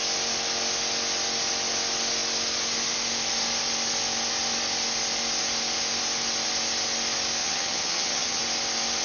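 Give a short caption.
EZ Renda EZ-sa 1301 plaster spraying machine spraying lime putty mortar onto a wall through a compressed-air spray gun: a loud, steady hiss of air and mortar over a steady machine hum.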